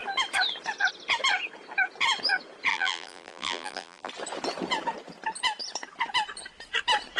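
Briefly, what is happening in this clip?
A flock of Eurasian coots calling: many short calls overlapping in quick succession.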